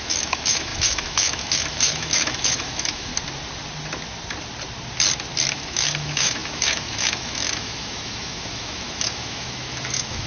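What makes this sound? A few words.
ratcheting driver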